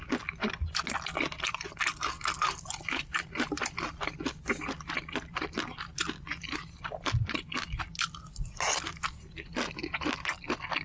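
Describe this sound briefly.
Close-miked chewing of a mouthful of soy-sauce-marinated raw shrimp and rice: a dense run of wet smacks and small mouth clicks that goes on steadily.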